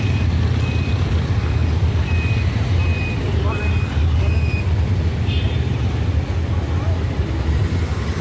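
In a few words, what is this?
road roller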